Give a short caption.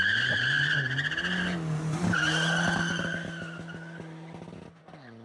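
Big-turbo Skoda Fabia 1.9 TDI four-cylinder diesel heard from inside the cabin, accelerating hard through the gears.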